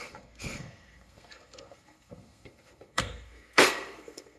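Two sharp metal clacks about half a second apart near the end, the second the loudest and briefly ringing. They come from the valve spring compressor knocking the last keepers loose on a Subaru EJ25 single-overhead-cam cylinder head, with soft handling noise before them.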